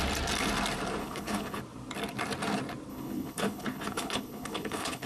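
Irregular, light clicking and rattling of a 3D-printed PLA articulated dragon's jointed segments as hands move and pose it, with small taps of plastic on a wooden tabletop.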